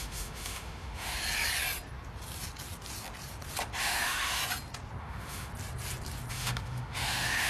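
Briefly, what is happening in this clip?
Knife sawing through the charred crust of a thick grilled steak on a cutting board.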